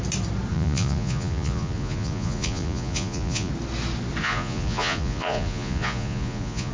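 Grooming scissors snipping through a schnauzer's leg hair in short, irregular cuts, a few louder snips about halfway through.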